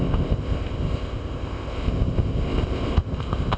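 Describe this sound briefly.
Wind buffeting the camera's microphone during paraglider flight: a steady, fluctuating low rumble of airflow, with a few brief sharp clicks.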